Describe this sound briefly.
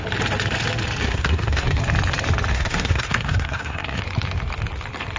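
Two DC electric motors on a homemade tracked dozer, running on a 12-volt car battery and driving the chain sprockets and metal-slat tracks. There is a steady mechanical running sound with a dense, rapid rattle.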